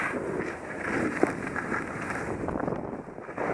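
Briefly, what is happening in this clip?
Skis scraping over packed, bumpy snow through a series of turns, the noise swelling and easing with each turn, with wind buffeting the helmet-mounted camera's microphone.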